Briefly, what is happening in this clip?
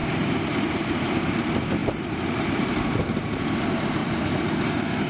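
Loud, steady engine drone that holds at one level.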